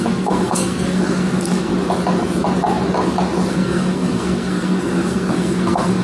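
Spatula stirring thick almond-flour dough in a glass mixing bowl, with scattered light clicks and scrapes as it knocks against the glass. A steady low hum runs underneath.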